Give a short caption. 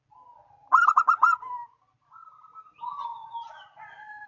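Zebra doves (perkutut) cooing in overlapping phrases, with four loud rolling notes standing out.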